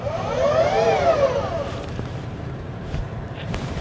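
Celestron Origin smart telescope mount's motors slewing, very loud: a whine that climbs in pitch and falls back over about two seconds, then a quieter steady running sound.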